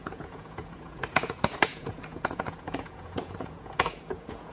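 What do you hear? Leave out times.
Handling noise.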